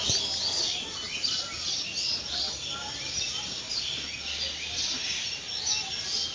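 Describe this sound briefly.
Many small birds chirping and twittering at once, a dense, continuous chorus of short high calls.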